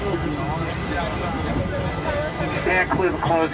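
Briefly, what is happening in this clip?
Inside a stationary R32 subway car: indistinct passenger chatter over a steady low hum from the train.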